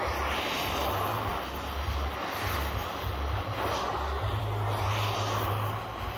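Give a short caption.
Oxy-fuel cutting torch flame roaring and hissing steadily as its tip is held to and lifted from a steel plate, with a low rumble underneath.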